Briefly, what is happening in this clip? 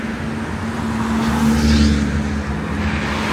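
A road vehicle's engine running amid traffic noise.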